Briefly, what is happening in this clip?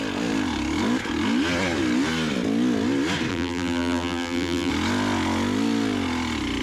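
Two-stroke enduro motorcycle engines, chiefly the KTM 300 EXC TPI under the camera, revving up and down unevenly as the throttle is worked in short bursts on a steep, rutted off-road climb.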